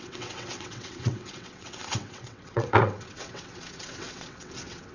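Plastic wrapping crinkling as it is slit with a knife and peeled off a block of tempeh, with a few knocks on a wooden cutting board, the loudest about three seconds in.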